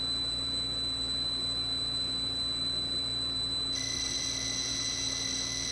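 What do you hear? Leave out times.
Sharp EL-5500III pocket computer's buzzer sounding its cassette save signal.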